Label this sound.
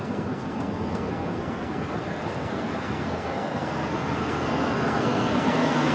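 traffic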